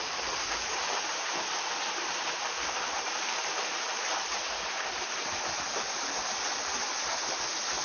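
Mountain stream running over rocks in a rocky gorge, a steady rushing hiss.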